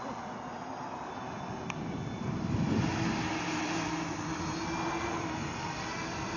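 Electric multirotor's motors and propellers humming steadily as it flies, with steady tones in the hum, getting louder about two and a half seconds in.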